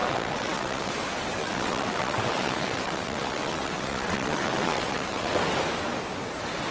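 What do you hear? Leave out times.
Sea waves breaking and washing onto a beach.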